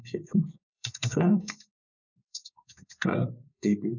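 Computer keyboard being typed on in short quick runs of keystrokes as hexadecimal values are entered, with soft speech between the runs.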